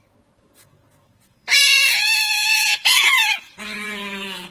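Pet otter calling loudly while it is offered food by hand: two high, wavering calls starting about one and a half seconds in, then a lower, steadier call near the end.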